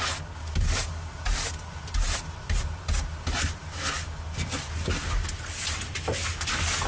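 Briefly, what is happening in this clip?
A few knocks.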